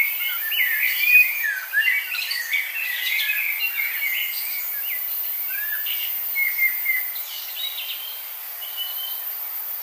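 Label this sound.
bird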